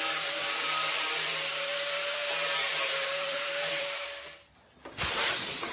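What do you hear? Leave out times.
Air-powered disc sander running steadily with a whining tone and hiss as it smooths the freshly cut edge of the lawn tractor hood.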